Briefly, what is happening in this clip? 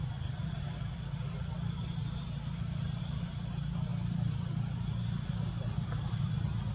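Steady chorus of insects, a constant high buzzing, over a steady low rumble.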